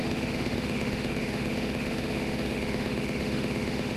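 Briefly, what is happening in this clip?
Boat engine running steadily at a constant pitch, with an even hum throughout.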